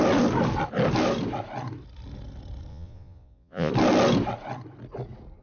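The MGM logo's lion roar: a lion roaring three times, two roars close together at the start and a third about three and a half seconds in.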